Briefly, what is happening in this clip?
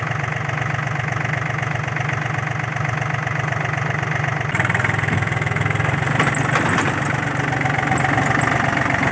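Yanmar FX265 tractor's diesel engine running steadily.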